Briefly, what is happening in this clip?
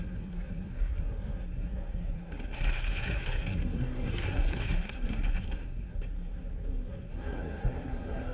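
Car engine under hard driving on an autocross run, its pitch climbing and dropping again and again as the driver accelerates and lifts between cones.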